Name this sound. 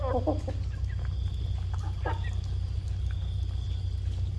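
chicken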